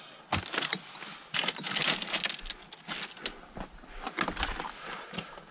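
Scrambling over loose, blocky rock: irregular clinks, taps and scrapes of boots and hands on stone, with small rocks clattering.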